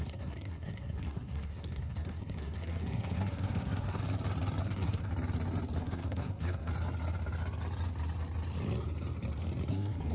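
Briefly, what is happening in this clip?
Drag-race V8 engines idling, low and steady.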